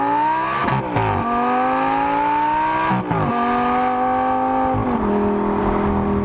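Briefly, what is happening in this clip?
Audi R8 V10's V10 engine through a VelocityAP Supersport stainless-steel X-pipe exhaust, heard from the back of the car on the move.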